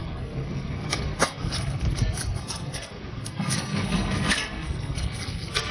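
Metal lathe running with a steady low rumble while steel spring wire is wound on it, with scattered sharp metallic clicks from the wire and tooling.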